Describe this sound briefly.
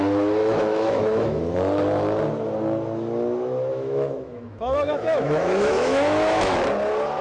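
A red Audi RS3 sedan's turbocharged five-cylinder accelerates hard away.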